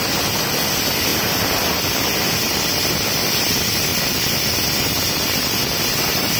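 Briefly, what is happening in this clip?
JKARC Cut 80 inverter plasma cutter slicing through a steel plate.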